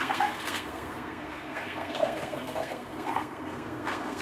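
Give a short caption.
Broth being poured from a glass measuring jug into a pot of chopped vegetables, splashing and trickling irregularly.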